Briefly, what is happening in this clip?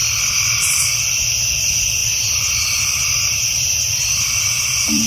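Nature ambience track.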